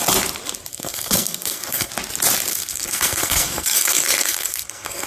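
Packaging of a large parcel being torn open and handled: irregular crinkling and tearing, with a few sharper snaps standing out.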